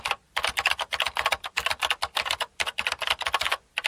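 Rapid, irregular clicks of keyboard typing, several keystrokes a second in runs broken by brief pauses.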